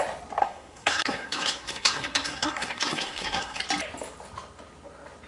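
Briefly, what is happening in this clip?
A dog eating from a metal bowl, its food and the bowl clinking in quick, irregular clicks.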